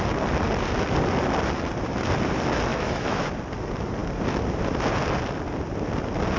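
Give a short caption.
A snowmobile running at speed, its engine and track drone buried under heavy wind buffeting on the microphone.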